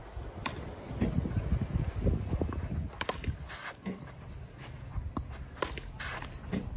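Tennis ball struck with a racket three times, sharp cracks about two and a half seconds apart, the loudest near the end, with softer knocks of bounces and footsteps and a low rumble between them.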